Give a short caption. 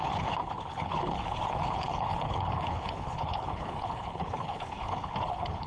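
Kayak hull pushing through floating broken-up spring lake ice: a steady crackling hiss of ice fragments against the hull.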